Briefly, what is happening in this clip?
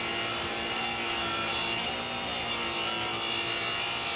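Table saw ripping a long wooden board lengthwise.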